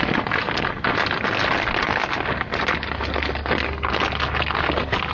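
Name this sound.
plastic bag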